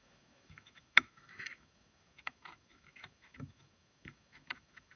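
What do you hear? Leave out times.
Light scattered clicks and taps of metal carburetor plates and parts being handled and fitted together on a Tillotson HD carburetor.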